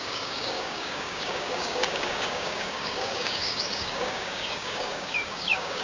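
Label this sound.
outdoor ambience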